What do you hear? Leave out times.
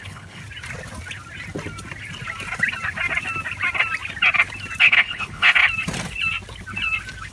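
Month-old Japanese quail chicks (Texas white and golden phoenix) peeping.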